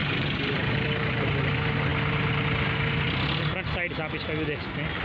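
An engine idling steadily, with people talking in the background near the start and again about three to four seconds in.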